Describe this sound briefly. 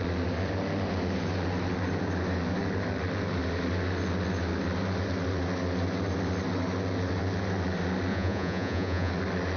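EMAV single-seat electric multirotor eVTOL's motors and propellers running steadily at flight power: a loud, even drone with a strong low hum.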